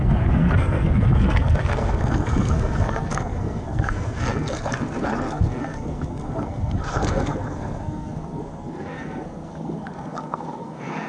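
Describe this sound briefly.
Lake water lapping and sloshing around a GoPro held at the surface, with small splashes and wind on the microphone.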